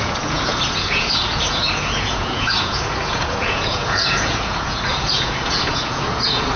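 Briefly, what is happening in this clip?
Garden birds calling: many short, high chirps scattered throughout.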